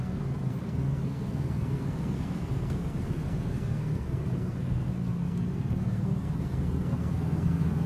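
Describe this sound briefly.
Land Rover Series engine running at low revs as the truck wades slowly through a flooded trail.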